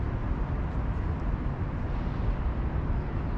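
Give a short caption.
Steady city street noise, mostly a low traffic rumble, with a few faint brief higher sounds along the way.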